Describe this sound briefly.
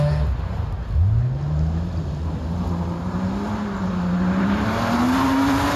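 Rally cars at full throttle: first one car is heard revving hard up through its gears.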